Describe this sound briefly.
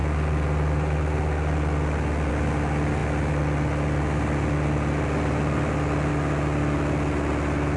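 Light aircraft engine and propeller droning steadily at cruise, heard from inside the cabin of the Champ.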